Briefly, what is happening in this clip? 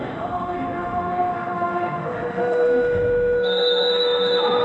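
Coaches and spectators calling out in a reverberant gymnasium during a wrestling bout.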